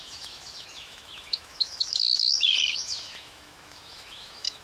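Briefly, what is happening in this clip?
Whinchat singing.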